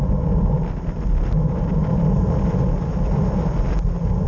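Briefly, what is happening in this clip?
Wind rushing over the camera microphone on a fast downhill road descent: a steady, loud, deep rumble of buffeting.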